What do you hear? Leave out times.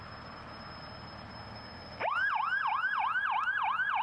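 Fire engine's engine running and revving as it pulls out, growing steadily louder.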